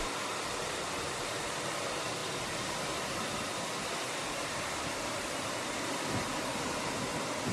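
Drying blowers of a Golden Boat G8 touchless car wash gantry running steadily. It is a loud, even rush of air with a faint whine.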